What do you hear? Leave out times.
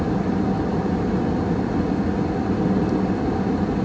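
Jet airliner cabin noise in flight: a steady low rumble of the engines and the air rushing past the fuselage, even and unchanging, with a faint steady hum over it.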